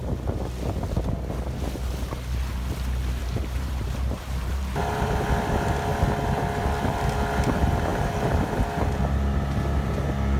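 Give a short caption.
Motorboat engine running under way, with wind buffeting the microphone and water rushing past the hull.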